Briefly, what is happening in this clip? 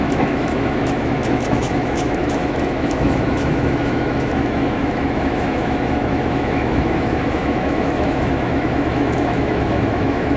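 Diesel-electric locomotive's engine idling, a steady low rumble that holds even throughout.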